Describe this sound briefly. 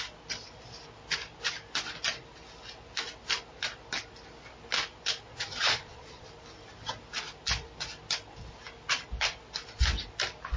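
A deck of tarot cards being shuffled by hand.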